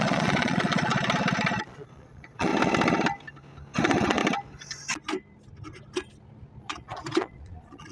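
Pneumatic impact wrench hammering in three bursts, one long and two short, as it runs down the bolts of a Mercedes-Benz Actros MP4 truck's clutch pressure plate onto the flywheel. Light metal clicks and knocks follow near the end.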